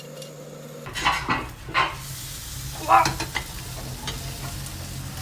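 Beaten egg sizzling in butter in a non-stick frying pan, with a metal spatula scraping against the pan several times, the loudest strokes about one and a half and three and a half seconds in.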